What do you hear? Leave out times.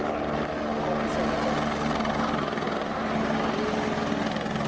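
Rally cars' turbocharged four-cylinder engines revving hard and dropping back as they shift gear through corners, in several separate passes.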